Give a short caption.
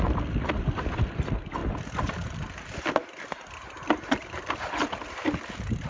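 Canyon Spectral full-suspension mountain bike descending a dirt trail: a constant rumble of tyres and wind on a chest-mounted phone microphone, with frequent sharp clicks and knocks from the bike rattling over the rough ground.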